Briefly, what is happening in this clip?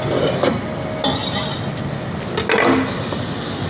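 Chopped onion being scraped off a wooden cutting board with a knife into a stainless steel saucepan, with scattered knocks and clinks of the knife and board against the pot.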